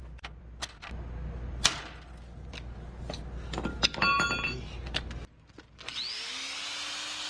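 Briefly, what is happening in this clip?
Repeated hammer blows on a rusty steel table frame.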